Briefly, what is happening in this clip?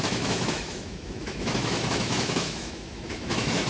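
Freight cars rolling over a railroad diamond crossing, the wheels pounding the crossing in a loud, continuous clatter.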